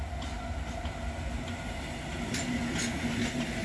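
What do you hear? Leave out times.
Pt47 steam locomotive running slowly past: a low rumble with its wheels clacking over rail joints.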